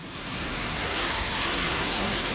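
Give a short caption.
Rushing floodwater and rain noise.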